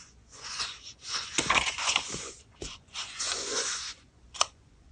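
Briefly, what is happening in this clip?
Pages of a small paperback guidebook being turned and pressed flat by hand.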